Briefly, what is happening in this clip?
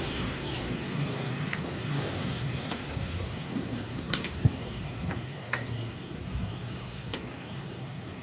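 Sauce sizzling loudly as it is poured into a hot wok of fried chicken and shallots, the sizzle slowly dying down as it simmers and is stirred. There are a few sharp knocks of the stirring utensils against the wok.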